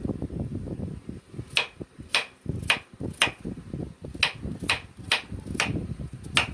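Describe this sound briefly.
Kitchen knife slicing a peeled potato into rounds on a wooden cutting board, each cut ending in a sharp knock of the blade on the board, about ten knocks at an uneven pace.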